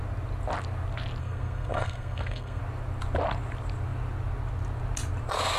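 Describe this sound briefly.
A man drinking a shot of soju.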